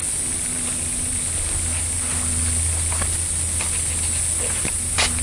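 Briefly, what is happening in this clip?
Steady high hiss over a low hum.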